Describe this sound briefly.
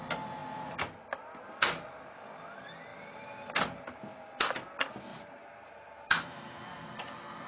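Sony VO-7630 low-band U-matic videocassette recorder working its tape transport.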